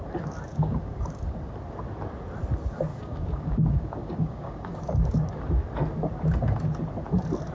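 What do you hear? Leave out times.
Water splashing and irregular knocks and thumps while a large hooked fish is being fought on rod and line.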